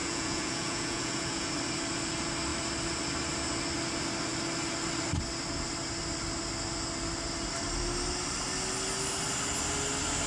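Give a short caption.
Gas-fired unit running steadily with a hum and a high whine.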